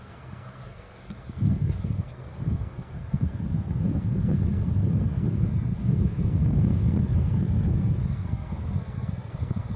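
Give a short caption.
Low, steady vehicle-like engine hum with a regular pulsing.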